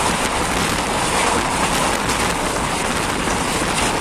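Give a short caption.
Steady rushing of wind and running noise from a moving vehicle, loud and unbroken throughout.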